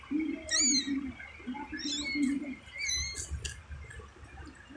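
Newborn kittens squeaking: about three bursts of thin, high-pitched, wavering cries, with lower cat sounds in between.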